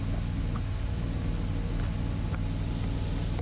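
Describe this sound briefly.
John Deere 6620 combine running steadily while its unloading auger pours shelled corn into a truck bed: a steady low engine drone with a hiss of falling grain and a few faint ticks.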